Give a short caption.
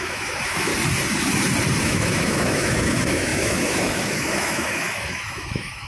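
Ocean surf breaking and washing in over a rocky shoreline.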